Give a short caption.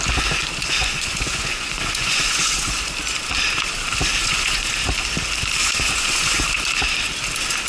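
Mountain bike riding over a dirt forest trail, heard from the rider's own bike: a steady rattle of tyres and frame with many small clicks and knocks.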